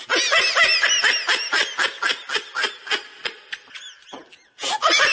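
A person's high-pitched laughter in rapid bursts, about four or five a second, breaking off about three and a half seconds in and starting again a second later.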